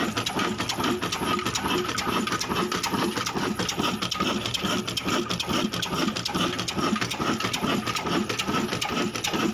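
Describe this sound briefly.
Old black stationary diesel oil engine with a large flywheel running steadily, with a fast, even mechanical clatter and a steady high whine.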